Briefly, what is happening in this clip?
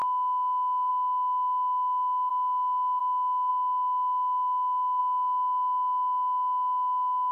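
Steady 1 kHz line-up tone played with colour bars at the head of a studio videotape, the reference used to set audio levels.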